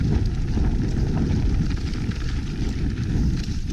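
Steady wind rumble and buffeting on an action camera's microphone as a mountain bike rides down a snowy track, with faint clicks and rattles from the bike over the ground.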